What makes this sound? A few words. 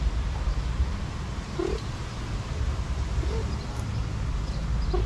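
cat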